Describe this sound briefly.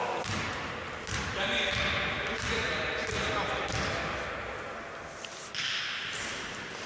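Basketball bouncing repeatedly on a wooden gym floor, with players' voices calling out, echoing in a large sports hall.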